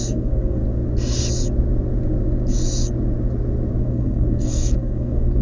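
Barn owl nestlings giving hissing begging calls for food: four short rasping hisses about a second and a half apart, over a steady low hum.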